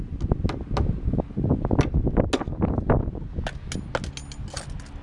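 Wooden wall plates knocking and clattering as they are handled, lifted off sawhorses and set down on a plywood sheet: a quick, uneven series of wooden knocks over low wind rumble on the microphone.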